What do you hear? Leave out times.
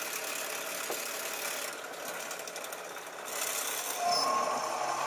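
Electric drill running under load, its bit boring into a copper bar.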